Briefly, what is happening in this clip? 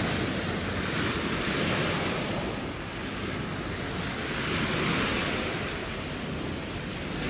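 Small sea waves breaking and washing over a shingle beach.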